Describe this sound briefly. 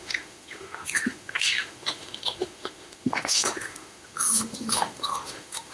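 A person biting and chewing imarti, a fried, syrup-soaked Indian sweet, with many short irregular clicks and crackles of the mouth and food.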